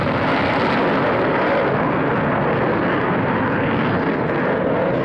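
Military jet flying past overhead: a loud, steady jet noise.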